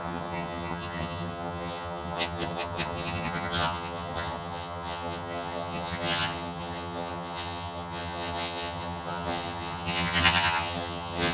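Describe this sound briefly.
Goat bleating.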